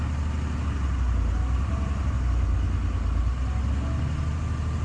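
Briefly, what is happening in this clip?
Heavy vehicle's engine idling steadily, under a steady rushing noise.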